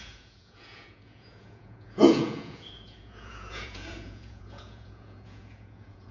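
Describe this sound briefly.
Heavy barbell deadlift reps.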